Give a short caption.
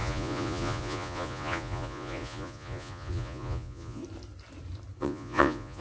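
Chicken with tomatoes and ginger-garlic paste sizzling gently in a non-stick kadai.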